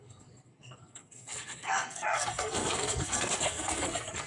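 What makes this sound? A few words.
pigeon wings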